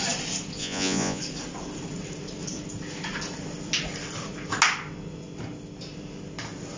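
Metal spoon scooping frozen mango ice cream from a plastic tub and scraping it into glass dessert cups: a few soft scrapes and knocks, the loudest about four and a half seconds in.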